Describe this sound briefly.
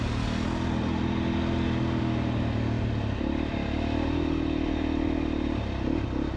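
Single-cylinder four-stroke dirt bike engine running while riding, its revs rising and falling repeatedly.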